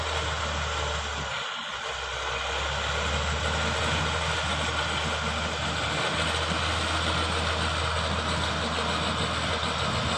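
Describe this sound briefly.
Crawler bulldozer's diesel engine running under work, a steady low drone whose pitch steps up and down a few times as the engine speed changes.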